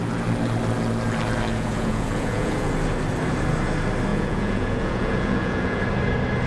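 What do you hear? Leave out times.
Military helicopters flying past in formation, their rotors and turbine engines running loud and steady.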